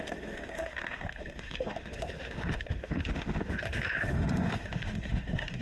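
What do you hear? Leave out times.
Underwater sound as a free diver works at a pole spear stuck in a reef hole: a muffled low rumble with many sharp, irregular clicks and knocks.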